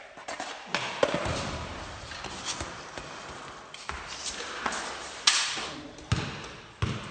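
About six irregular thumps and knocks spread over several seconds.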